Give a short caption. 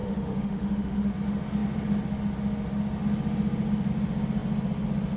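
2011 Solaris Urbino III 12 city bus under way, its diesel engine droning steadily.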